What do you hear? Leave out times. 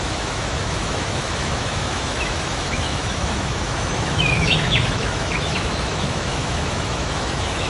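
Wind rustling through leaves as a steady hiss with a low rumble.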